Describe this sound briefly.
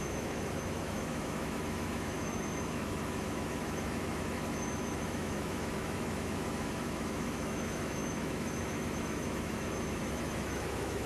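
Steady, loud drone of running diesel machinery in a ship's engine room, with a thin high whine on top.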